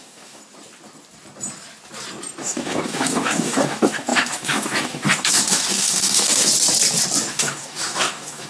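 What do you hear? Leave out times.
A Cavachon and a Yorkshire terrier playing together, with scuffling and quick clicks of paws on a laminate floor.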